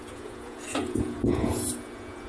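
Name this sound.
cutlery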